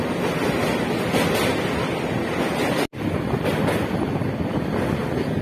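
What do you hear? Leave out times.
Steady rushing noise of a moving train with air buffeting the microphone at an open window.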